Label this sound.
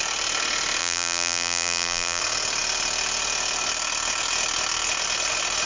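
impact wrench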